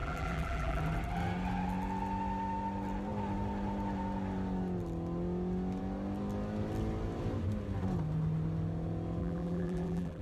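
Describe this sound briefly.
Toyota AE86 Sprinter Trueno's engine revving hard from inside the cabin while drifting. The pitch dips and climbs again several times as the throttle is lifted and reapplied, and the tyres squeal as the car slides through the corners.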